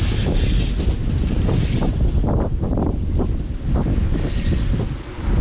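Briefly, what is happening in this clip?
Solar-powered electric miniature railway locomotive running along the track with its passenger wagons, a steady running noise with the wheels clicking over the rail joints.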